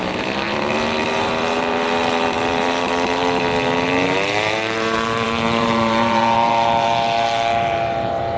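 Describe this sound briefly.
Engine and propeller of a large radio-controlled scale Cessna 152 model airplane.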